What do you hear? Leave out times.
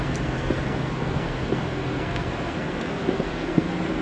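Jeep Wrangler engine running at low revs while the vehicle crawls along a rough mountain trail, with wind noise on the microphone. The engine note holds steady.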